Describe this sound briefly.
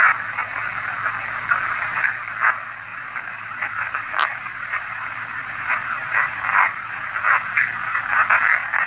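Playback of a ghost-box session through a small speaker.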